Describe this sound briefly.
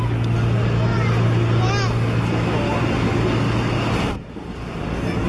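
Electric air blower keeping an inflatable slide inflated.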